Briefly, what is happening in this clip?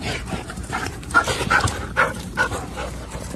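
Dogs panting and moving about excitedly close by, with several sharp clicks and knocks.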